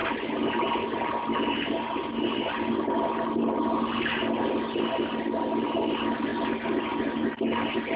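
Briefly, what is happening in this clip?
Fire apparatus running, a steady engine hum under a continuous rushing noise.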